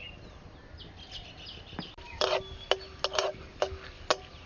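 Metal spatula stirring spices in hot mustard oil in a metal kadai: a run of about six sharp clinks and scrapes in the second half, each with a short metallic ring. Faint bird chirps in the first half.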